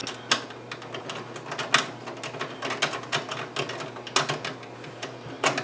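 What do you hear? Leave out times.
Flat-blade screwdriver turning a slotted screw into the metal bracket of a PCI card in a desktop PC's steel case: a run of irregular metallic clicks and scrapes as the screw is driven home and tightened.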